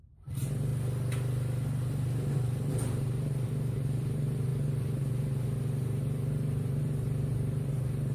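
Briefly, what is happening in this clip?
Small lawn-tractor engine of three or four horsepower running steadily at a fast, even speed.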